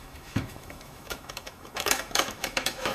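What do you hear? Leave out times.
A graphics card being worked out of its slot in a metal mini-ITX PC case: scattered clicks and knocks of card and bracket against the chassis.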